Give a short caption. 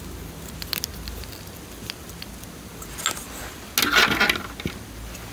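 Lipstick tubes handled close to the microphone.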